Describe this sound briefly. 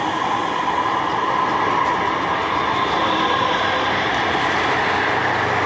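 Manchester Metrolink M5000 light-rail tram running on its track.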